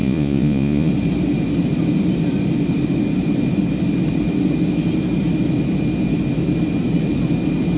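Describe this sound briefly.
Steady cabin noise of a jet airliner in flight, heard from a window seat: a constant deep rush of engines and airflow with a thin steady high whine on top.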